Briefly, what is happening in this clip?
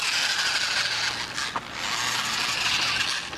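Toy RC rock crawler's electric drive motor and gearbox whining, running in stretches that cut out briefly many times as the throttle is worked while it climbs over stones.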